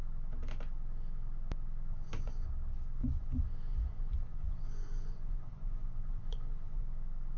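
Scattered clicks and taps from a computer mouse and keyboard over a steady low electrical hum.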